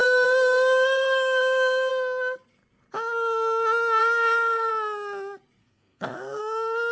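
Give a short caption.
An elderly Shih Tzu whining and crying with a plush toy in its mouth, about nine high, drawn-out cries.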